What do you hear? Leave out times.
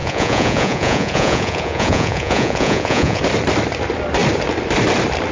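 Ground fireworks fixed on a bamboo-pole frame going off together: a dense, unbroken run of sharp cracks and bangs as the fountains spray sparks.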